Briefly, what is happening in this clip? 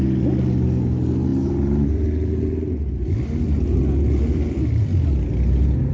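Classic Porsche racing car engines revving and pulling away one after another.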